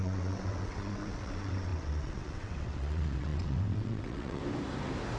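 City street traffic: road vehicles passing with a low engine rumble that swells and eases.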